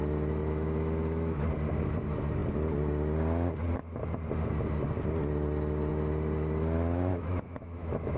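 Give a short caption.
Kawasaki Z900's inline-four engine under way through a Zard full exhaust system, revving up through the gears.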